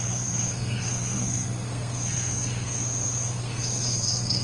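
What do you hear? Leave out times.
Crickets and other night insects calling.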